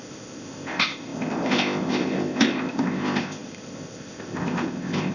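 Toy trains being pushed and handled on a wooden train table: a low rolling rumble in the middle with several clacks and knocks of the cars and track pieces.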